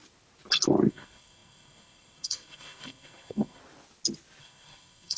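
Sparse computer keyboard and mouse clicks, a second or so apart, over near silence. About half a second in there is a brief, louder vocal sound.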